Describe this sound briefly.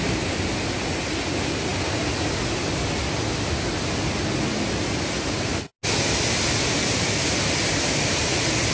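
Loud, steady rush of river water pouring over a weir's spillway and tumbling through rocky rapids.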